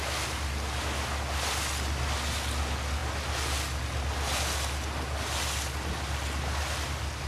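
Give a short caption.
Small motorboat moving slowly on calm sea water. Water washes against the hull in regular pulses, over a steady low rumble of wind on the microphone and the boat's running.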